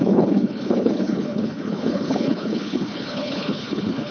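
Tractor engine running steadily at a distance, with wind buffeting the microphone in uneven gusts.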